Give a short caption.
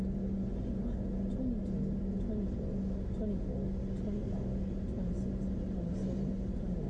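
Long freight train of hopper cars rolling steadily through a level crossing: a continuous heavy rumble of wheels on the rails with a steady low hum under it, heard from inside a stopped car.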